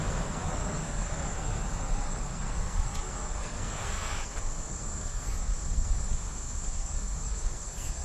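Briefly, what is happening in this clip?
An insect singing in one steady high-pitched tone, over a low outdoor rumble.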